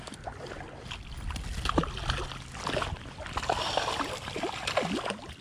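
Water splashing and sloshing as a hooked rainbow trout thrashes at the surface of a creek and is scooped into a landing net, with irregular slaps and plops that grow busier about a second in.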